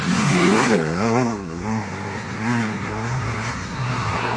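Motocross bike engines on the track, one revving up and down in quick swells about twice a second while others run steadily beneath it.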